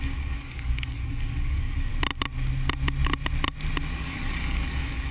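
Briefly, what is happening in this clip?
Car engine driven hard around a cone course, its pitch rising and falling with throttle and gear changes, mixed with wind rush and knocks on a microphone mounted outside the driver's door.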